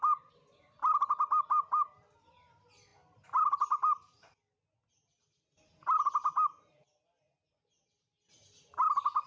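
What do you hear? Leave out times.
Zebra dove (perkutut) cooing loudly in its rapid, rolling 'kerot nguwor' style, with fast staccato notes. It opens with a long run of notes.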